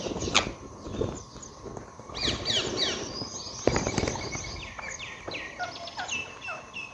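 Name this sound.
parakeet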